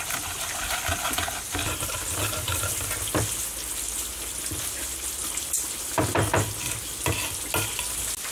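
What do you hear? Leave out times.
Wooden pestle stirring and knocking in a mortar as seasonings are worked into a garlic-and-chili dipping sauce, with a few irregular sharp knocks over a low steady background.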